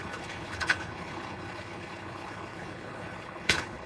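John Deere compact diesel tractor idling steadily behind the three-point hitch, with sharp metal clicks from the hitch linkage about a second in and one louder click near the end as the lower lift arms are lined up on the attachment.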